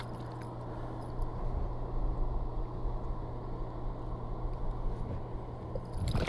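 Steady low outdoor rushing noise with a constant low hum underneath. Near the end comes a brief clatter of pliers and a metal spoon lure as a small hybrid striped bass is unhooked.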